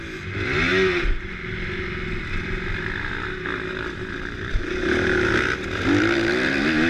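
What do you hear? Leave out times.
Motocross dirt bike engine, loud and close, revving hard with its pitch climbing again and again through the gears and dropping as the throttle is eased.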